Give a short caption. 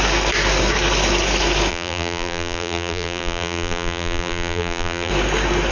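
Chicken pieces sizzling softly in hot oil in a wok as a thick, wet blended paste of yogurt, tomato, onion and garlic is poured and scraped onto them from a plastic blender jug, with a few light knocks of the silicone spatula against the jug.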